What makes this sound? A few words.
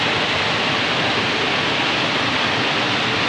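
running water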